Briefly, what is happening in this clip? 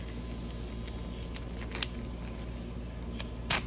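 Hands handling small jewellery packaging: scattered light clicks and crinkles of a small plastic bag and cardboard box, with faint metallic clinks of a thin white gold chain.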